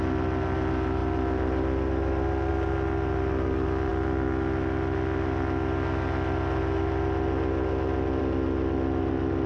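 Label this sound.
paramotor engine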